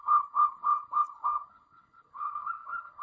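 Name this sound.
zebra dove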